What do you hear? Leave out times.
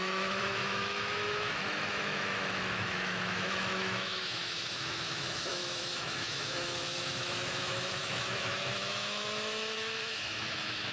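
Yamaha R6 inline-four engine with a Termignoni full exhaust, heard on board under heavy wind rush, revving up and dropping back again and again as it shifts through the gears.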